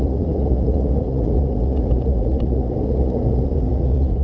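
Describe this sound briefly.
Cabin noise inside a McDonnell Douglas MD-88 airliner rolling along the runway after landing: a loud, steady low rumble of the engines and wheels.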